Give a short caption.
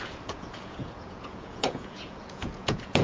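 Scattered clicks and knocks of an A-frame camper's roof latch being worked by hand.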